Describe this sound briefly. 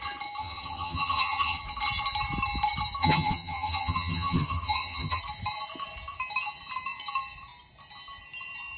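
Several bells on grazing alpine livestock ringing on and off, overlapping at different pitches, under an uneven, gusty low rumble.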